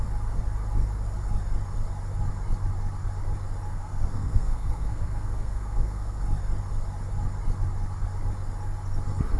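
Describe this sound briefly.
Cessna 172's piston engine and propeller running steadily at low throttle on landing approach: a steady low drone.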